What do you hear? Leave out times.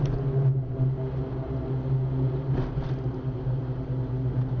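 Daihatsu Atrai kei van's 660cc turbocharged three-cylinder engine running steadily under way, heard from inside the cab along with tyre and road noise. The engine note eases slowly down in pitch.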